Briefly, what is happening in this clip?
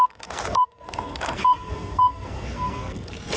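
Checkout barcode scanner beeping as grocery items are scanned.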